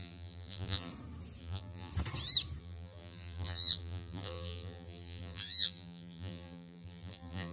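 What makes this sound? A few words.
sunbird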